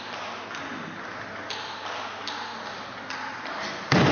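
Table tennis ball making sharp, separate clicks on bat and table, spaced a little under a second apart. Near the end comes a sudden, much louder burst of noise.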